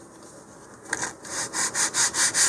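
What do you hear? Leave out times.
150-grit sandpaper rubbing by hand along the edges of a thin balsa fin, knocking down the corners to round them. A few scattered light strokes come first.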